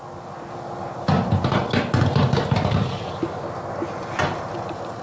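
Baking tray slid into an oven onto its wire rack: a quick run of metal clatters and scrapes lasting about two seconds, then a single knock near the end.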